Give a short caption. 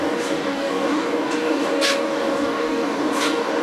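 Growatt 5000ES solar inverters running under load, a steady electrical hum with cooling-fan noise.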